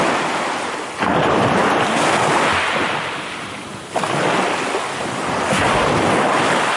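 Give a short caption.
Sea waves breaking and washing ashore.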